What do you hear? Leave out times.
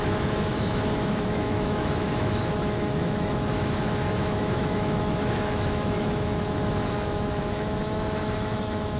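Electric motor and propeller of an FPV HammerHead flying wing whining at a steady pitch under constant throttle, over heavy wind rush on the onboard camera.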